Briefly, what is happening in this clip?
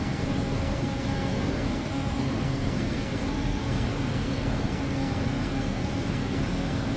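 Steady mechanical hum with an even hiss, a machine running continuously with a few steady low tones in it.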